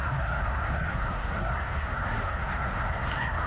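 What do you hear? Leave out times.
A large flock of Canada geese honking overhead, many calls overlapping into a continuous chorus, over a low steady rumble.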